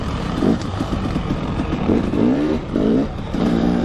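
Dirt bike engine revving up and down with the throttle while being ridden, in several short rises and falls in pitch, with a longer held rev near the end.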